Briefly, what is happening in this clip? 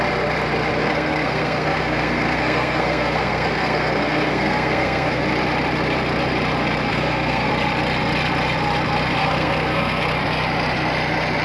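Honda GX petrol engine of a plate compactor running at a steady speed, with no change in pitch or level.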